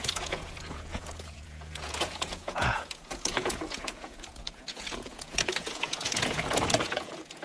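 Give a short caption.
Downhill mountain bike riding over rough trail: tyre noise on dirt and rock with frequent irregular knocks and clatter from the bike's chain and frame over bumps.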